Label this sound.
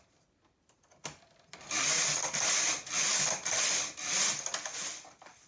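knitting machine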